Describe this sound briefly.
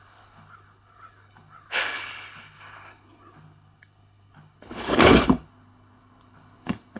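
Household handling sounds: a series of thuds and knocks as books and bags are set down.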